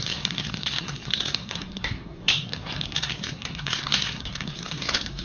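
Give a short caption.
Plastic wrapping crinkling and rustling in the hands as trading-card packs are unwrapped, over a steady low hum.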